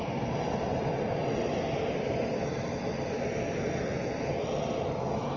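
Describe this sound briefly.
Handheld heat gun running, a steady rush of fan and blown hot air over wet epoxy resin, rising and falling slightly as it is swept across the surface. It is warming the resin, which is sluggish on a cold day.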